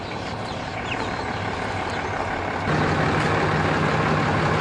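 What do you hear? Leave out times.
A few short high chirps over a soft outdoor hiss.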